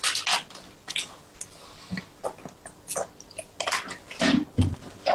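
A person eating: irregular bites and chewing, with short crunchy clicks and mouth noises close to the microphone.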